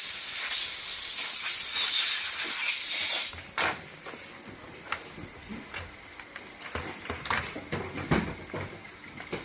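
A loud, steady hiss of compressed air from a blow gun for about four seconds, cutting off suddenly. After it come light clicks, knocks and rubbing as the plastic RC truck body is turned over and wiped with a cloth.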